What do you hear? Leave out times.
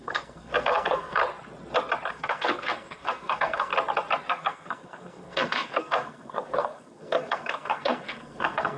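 Keys being typed on a TRS-80 Model I computer keyboard: quick flurries of clicky keystrokes with short pauses between them.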